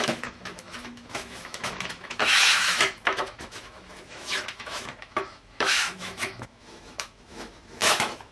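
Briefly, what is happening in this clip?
Vinyl contact paper being unrolled, smoothed and rubbed down onto a desk top with a plastic smoothing card. It makes irregular rustling, crinkling and scraping.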